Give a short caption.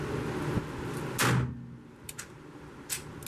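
Gunshots in an indoor shooting range.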